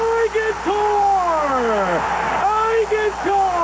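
A single voice in long, drawn-out syllables, each gliding down in pitch, repeating every second or two, like speech slowed right down.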